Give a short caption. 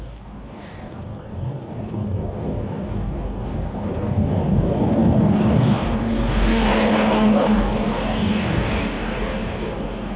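A car passes along the street.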